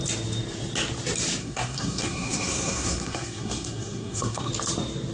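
Wooden spatula stirring thick korma gravy in a metal cooking pot: soft, irregular taps and scrapes against the pot.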